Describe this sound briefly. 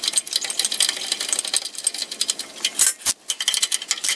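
Ratchet wrench clicking in quick runs, with clinks of steel on steel, as bolts are run into a log turner bracket on a sawmill's galvanized steel frame.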